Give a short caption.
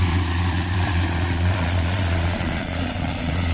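Diesel engines of Hino dump trucks running under load as they drive past close by, a low steady drone with no break in it.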